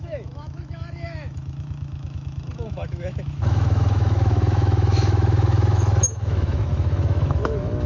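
Motorcycle engine running as the bike is ridden over a rough dirt track, with a steady low firing pulse. It gets louder about three seconds in.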